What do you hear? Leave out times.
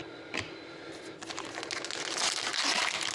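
Trading cards flicked and slid one after another, with sharp clicks.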